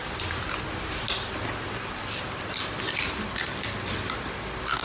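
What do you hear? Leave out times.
A person eating with bare fingers: chewing and biting, with small crunches and sharp clicks at irregular moments.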